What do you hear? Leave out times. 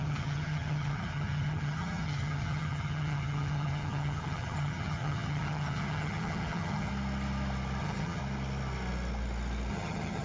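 Diesel engine of heavy earthmoving machinery running steadily.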